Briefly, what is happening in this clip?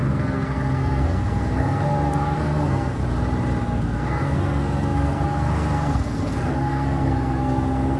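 Snowmobile engine running at a steady cruise with a constant high whine from the drive as it rides along a packed trail.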